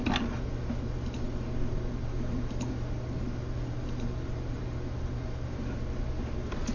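A few sharp clicks of computer mouse buttons and keys, in clusters near the start and near the end with single clicks between, over a faint steady hum.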